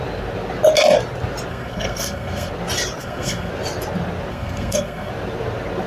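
A steel ladle and plastic oil bottle being handled and set aside: a sharp double clatter about half a second in, then a string of light clicks and ticks.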